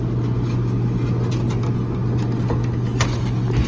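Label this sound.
machine hum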